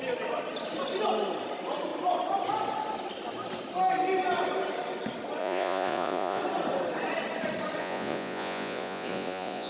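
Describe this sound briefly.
Basketball being dribbled and bounced on a hard indoor court, the bounces echoing around a large hall.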